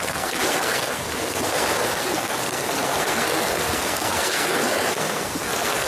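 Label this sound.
waves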